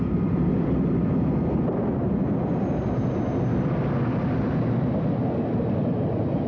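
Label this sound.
passenger train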